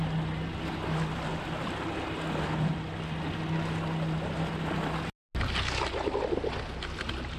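Boat motor running at a steady trolling speed, a constant low hum mixed with wind and water noise. The sound cuts out for a moment about two-thirds of the way through.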